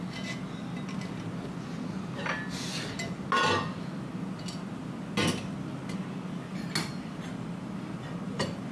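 Miniature stainless steel toy pots, lids and a small kettle clinking and clattering as they are handled. A loud ringing clink comes a little over three seconds in, followed by three more single clinks spaced a second or two apart.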